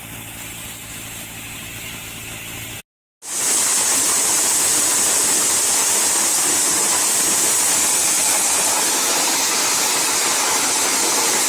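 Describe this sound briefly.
Multi-crop threshing machine running: a steady engine hum under the rush of the threshing drum and grain.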